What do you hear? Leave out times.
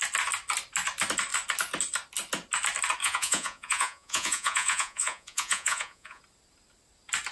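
Leobog K21 mechanical keyboard with clicky blue switches being typed on: fast runs of sharp keystroke clicks broken by a few pauses.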